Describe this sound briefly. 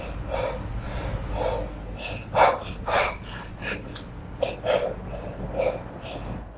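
A man's hard breathing while snatching a 32 kg kettlebell.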